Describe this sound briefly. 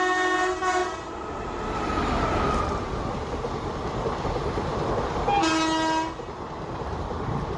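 Indian Railways WAP-4 electric locomotive sounding its horn again and again as it approaches.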